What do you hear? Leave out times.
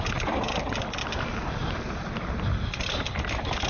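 Nicolai Nucleon 16 mountain bike descending a rough downhill track at speed: wind buffeting the microphone, tyres on dirt and rock, and a steady rattle. Sharp clicks and knocks run throughout, among them the popping that the rider puts down to a faulty damper in the RockShox Zeb fork.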